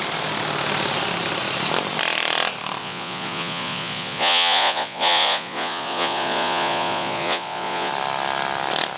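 Several racing ATV engines revving at high speed, their pitch rising and falling. Three brief loud rushes of noise come about two, four and a half and five and a half seconds in.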